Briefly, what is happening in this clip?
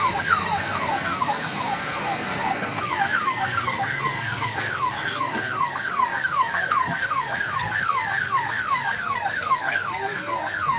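Siren of a motorcycle sidecar ambulance sounding a fast yelp.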